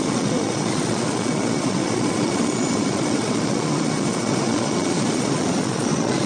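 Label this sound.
machine noise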